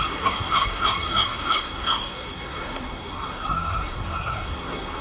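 A bird calling: a rapid series of loud, repeated harsh notes, about three or four a second, stopping about two seconds in, then fainter drawn-out calls near the end.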